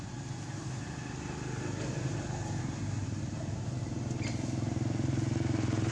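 A small engine running steadily off-screen, growing louder toward the end, with a brief click about four seconds in.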